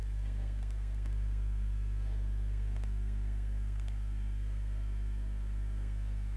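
Steady low electrical mains hum, with a few faint clicks of a computer mouse.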